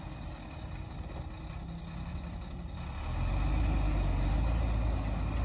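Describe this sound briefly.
Heavy dump truck's diesel engine running at steady high revs while the tipper body raises and the load of soil pours out, with a couple of sharp knocks.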